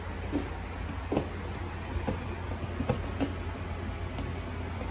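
Hand screwdriver turning a screw into a metal wall-mount bracket: faint, irregular clicks and ticks about once a second over a steady low hum.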